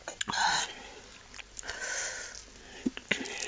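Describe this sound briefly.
Close-miked eating sounds: a person chewing and crunching food, with many irregular small clicks and crackles.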